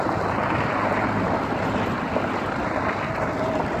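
Vehicle driving over a desert dirt track: a steady rush of road and wind noise over the engine's low hum.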